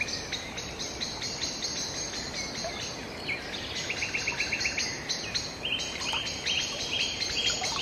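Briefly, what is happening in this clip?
Birds chirping and calling.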